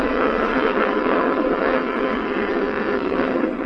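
Sport motorcycle engine at high revs at full speed in top gear, heard from onboard track footage played through a TV speaker. The steady engine note over wind noise eases slightly lower in pitch in the second half.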